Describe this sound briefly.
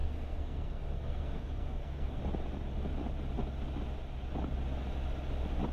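Motorcycle engine running at a steady road speed with wind noise rushing over it, its pitch rising and falling a little.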